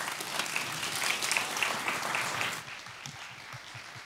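Audience applauding at the end of a talk, swelling quickly and then dying away to a few scattered claps about three seconds in.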